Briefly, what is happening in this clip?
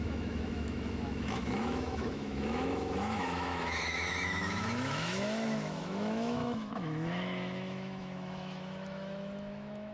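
Two cars launching side by side in a drag race, their engines revving hard with the pitch climbing and falling back at each gear change.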